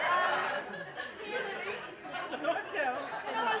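Indistinct talking and chatter from several voices.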